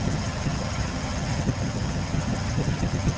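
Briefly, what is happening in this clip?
UAZ Patriot engine idling steadily, warming up toward the temperature at which the electric radiator fan switches on.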